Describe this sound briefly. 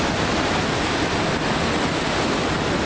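Ocean surf washing steadily, with wind on the microphone.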